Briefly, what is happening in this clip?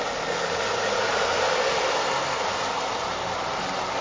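Marx toy electric train's freight cars running past close by on metal track: a steady rolling mechanical noise that grows louder.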